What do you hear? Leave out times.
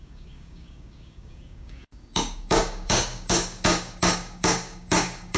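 Claw hammer driving small nails to fix a strip onto a wooden hand-plane body.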